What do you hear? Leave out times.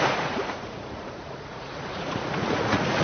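Ocean waves washing onto a beach.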